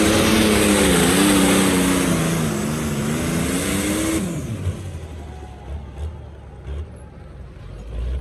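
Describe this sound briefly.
Light Limited Superstock pulling tractor's diesel engine running flat out under the load of the weight sled, a loud high-rev drone.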